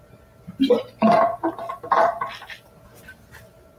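Water from a metal bottle being swished in the mouth and swallowed to rinse the palate between bourbon tastings, in three or four short gulps between about one and three seconds in.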